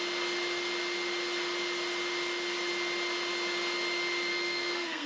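A shop vac running loud, its hose sucking up a pile of sawdust through a bucket-type Thein cyclone separator, with a steady motor whine over the rush of air. About four and a half seconds in it is switched off and the whine falls as the motor spins down.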